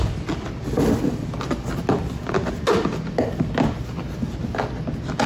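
Hard plastic tool case set down flat on a wooden table with a knock, then a series of sharp plastic clicks and taps as its snap latches are worked open.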